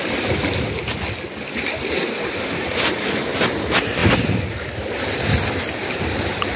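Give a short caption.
Sea waves washing against the rocks at the foot of the cliff.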